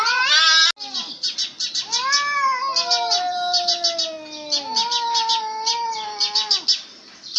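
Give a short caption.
Two domestic cats caterwauling at each other in a fight standoff: long wavering yowls that rise and fall, one after another and sometimes overlapping. A fast high chirping runs beneath them.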